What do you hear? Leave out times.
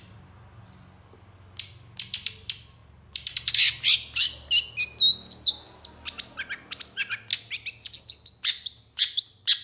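Long-tailed shrike singing vigorously: harsh chattering bursts alternate with runs of quick clipped notes and rising and falling warbled phrases, over a faint low hum.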